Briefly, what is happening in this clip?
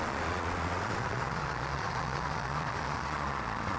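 Steady roar of motorway traffic.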